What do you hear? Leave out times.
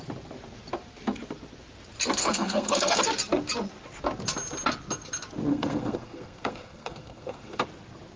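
Small hand-cranked winch on a trailer crane clicking as it is wound, with its chains clinking, while it lifts a heavy black walnut log round. The clicks come irregularly.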